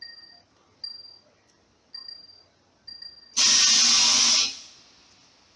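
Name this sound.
ride effect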